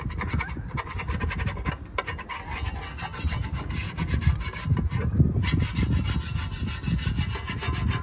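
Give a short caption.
Battered chicken deep-frying in a pot of hot oil.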